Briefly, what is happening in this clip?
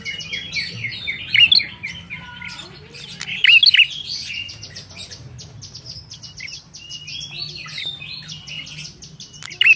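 A prenjak songbird calling.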